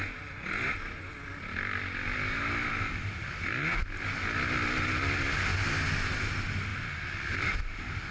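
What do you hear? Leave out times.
Honda CRF450 single-cylinder four-stroke motocross engine being ridden hard, heard from an on-board camera: revs rise and fall through the gears.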